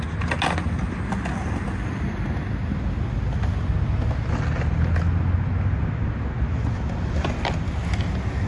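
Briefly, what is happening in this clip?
Skateboard wheels rolling on concrete, with a few sharp clacks of the board.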